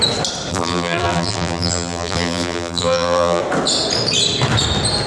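Basketball bouncing on a hardwood gym floor a few times, with sneakers squeaking as players run the court, echoing in the gym.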